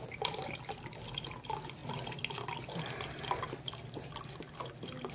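Orange juice poured from a carton into a drinking glass, a liquid stream splashing and dripping into the glass as it fills, growing fainter toward the end.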